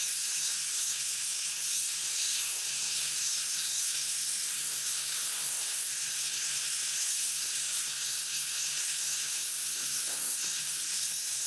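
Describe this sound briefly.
Compressed air hissing steadily from a blow-gun nozzle played over wet epoxy resin.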